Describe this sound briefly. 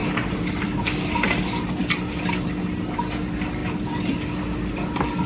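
Wet chewing and lip-smacking of people eating sauced chicken wings, heard as many small irregular clicks and smacks over a steady low hum.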